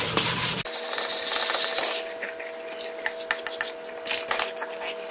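Hand block-sanding of primer with 400-grit paper, a dry rasping rub that cuts off abruptly about a second in. After that comes a faint steady hum with scattered light ticks.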